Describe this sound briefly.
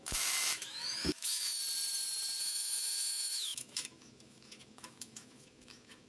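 MIG welder laying short crackling tack welds on a square steel-tube frame, the bursts coming one after another.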